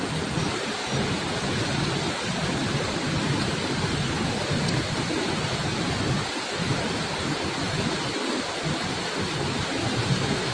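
River water rushing over rocks and small cascades, a steady, even noise.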